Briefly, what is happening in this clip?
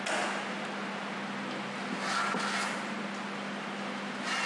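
Wooden ice cream sticks and a glue gun being handled on a paper-covered table.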